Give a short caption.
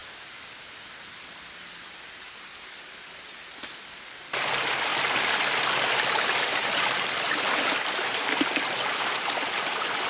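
A shallow creek running over mossy rocks, a steady rush of water.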